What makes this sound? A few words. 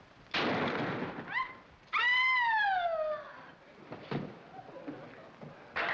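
gunshot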